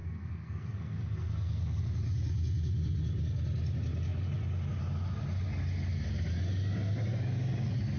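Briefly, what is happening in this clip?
Modified cruise cars' engines rumbling continuously as they roll past.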